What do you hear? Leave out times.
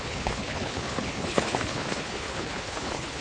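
Steady patter of falling drops.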